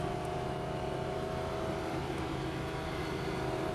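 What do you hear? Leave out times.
Alfa Romeo 75 2.0 Twin Spark's four-cylinder engine running under way, heard inside the cabin.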